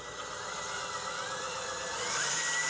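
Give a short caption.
Radio-controlled 1/10-scale model truck driving, its drive motor and gears whining. The whine rises to a steady high pitch and falls away again several times, with two long loud runs.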